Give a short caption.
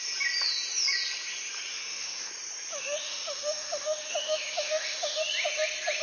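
Several birds chirping and calling.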